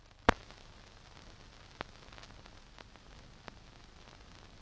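Surface noise of an old 1930s film soundtrack: a steady hiss with a few sharp pops, the loudest about half a second in and smaller ones around two seconds and near four seconds.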